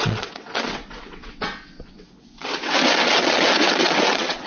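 A plastic tub of Temptations cat treats being shaken, the treats rattling inside in two long bouts with a short lull about one and a half seconds in. The shaking is a signal that calls the cats to come for treats.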